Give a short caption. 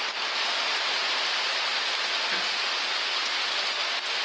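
Heavy rain pouring steadily onto trees and banana leaves, an even hiss without letup.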